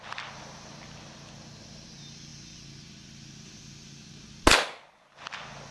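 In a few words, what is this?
pistol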